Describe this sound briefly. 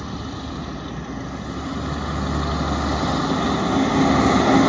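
Fire engine siren.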